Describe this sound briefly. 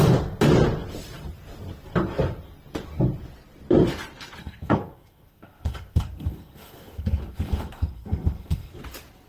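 Hammer driving small nails into a wooden panel: scattered single blows.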